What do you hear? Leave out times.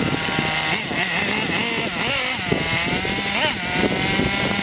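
Hyper .21 two-stroke nitro engine of a Hobao Hyper 7 RC buggy running.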